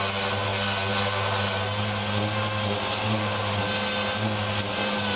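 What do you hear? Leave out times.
Pneumatic orbital sander dry sanding body filler on a car door, its pad whirring against the putty.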